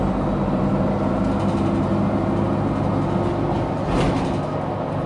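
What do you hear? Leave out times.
Inside a 2008 Mercedes-Benz Citaro O530G facelift articulated bus on the move: the engine runs steadily, its pitch drifting up and down as the bus pulls and eases off, over road noise, with a few sharp knocks or rattles from the body.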